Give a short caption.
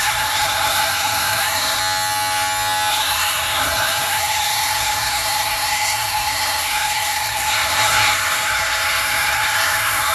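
Electric hair clipper running steadily, buzzing as it cuts short hair in a taper.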